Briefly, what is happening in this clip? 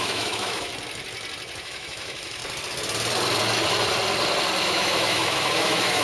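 Suffolk Iron Foundry 75G14 single-cylinder four-stroke side-valve engine of an early-1960s Suffolk Colt cylinder lawnmower, running steadily as the mower crosses the lawn.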